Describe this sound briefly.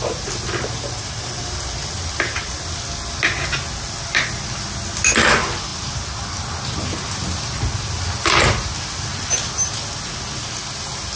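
Olives frying in a pan with a faint steady sizzle, under many sharp kitchen knocks.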